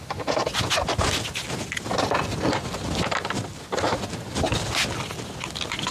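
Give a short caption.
Irregular light knocks, clicks and clinks of wooden steady-rest parts and their metal hardware being handled and fitted together by hand on a wood lathe.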